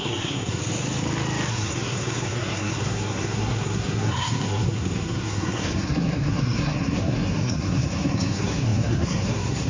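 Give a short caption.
Steady vehicle and road noise recorded from a vehicle moving along a street.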